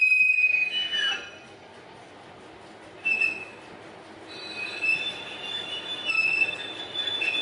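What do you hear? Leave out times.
Lathe cutting tool squealing against a large metal disc being turned.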